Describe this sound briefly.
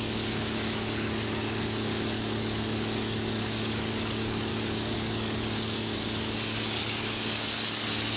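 Gleaner R-72 rotary combine running under harvest load, heard from the operator's deck: a loud, steady drone of the engine and threshing machinery with a hiss on top, unchanging throughout.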